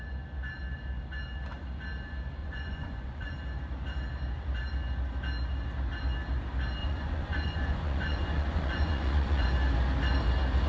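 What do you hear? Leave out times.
Amtrak diesel locomotive running slowly up to the train for the locomotive change, its engine rumble growing louder as it draws close, while its bell rings steadily.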